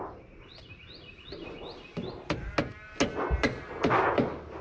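Hammer blows on metal fascia trim at a roof edge: about seven sharp strikes in quick succession over two seconds, with a metallic ring after them. A few high chirps come just before the strikes.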